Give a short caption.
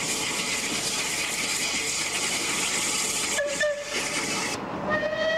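Bulleid Battle of Britain class steam locomotive working a train, its steam exhaust a steady hiss.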